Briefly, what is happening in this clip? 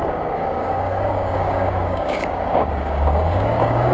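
Nissan Patrol 4x4's engine pulling steadily as it crawls over rough sandy off-road ground close by.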